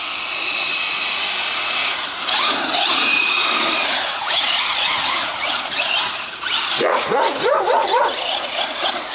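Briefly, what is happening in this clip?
Electric motor and drivetrain of a Traxxas Slash 4x4 RC truck whining, rising and falling with the throttle as it drives and slides on ice.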